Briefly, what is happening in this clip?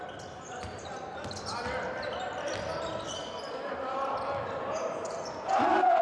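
Basketball game sound in a large echoing hall: a ball dribbling and sneakers squeaking on the hardwood court, with players' and coaches' shouts.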